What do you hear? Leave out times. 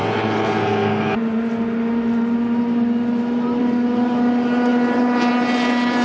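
Outboard engines of racing boats running at full speed: a loud, steady, high engine note with many overtones, its pitch slowly falling as the boats pass.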